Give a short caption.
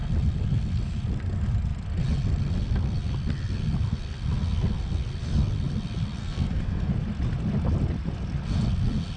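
Wind buffeting the microphone of a rider moving along a road at speed, a steady low rumble.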